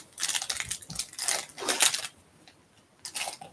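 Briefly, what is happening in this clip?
Foil wrapper of a Topps baseball card pack being torn open by hand.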